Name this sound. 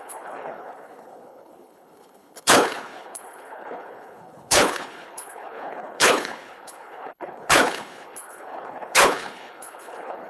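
rifle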